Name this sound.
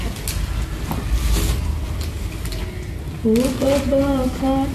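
voice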